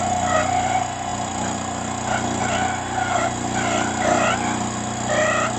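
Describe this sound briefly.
Milling machine running.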